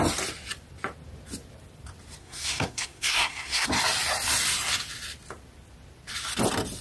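Sketchbook pages being turned by hand: dry paper rustling and sliding in a few short bouts, the longest about two and a half seconds in.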